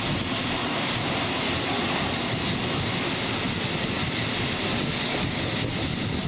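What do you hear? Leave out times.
A DR/DB class 219 twin-engine diesel-hydraulic locomotive hauling a train, heard from an open window just behind it: engine noise mixed with wheels on the rails and wind.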